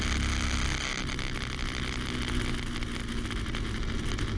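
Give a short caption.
Harley-Davidson Sportster's V-twin engine running on the road at cruising speed.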